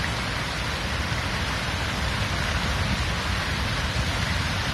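Storm noise of wind buffeting the microphone over heavy surf breaking against a harbour wall. It is a steady, loud rushing with a fluttering low rumble and no separate events.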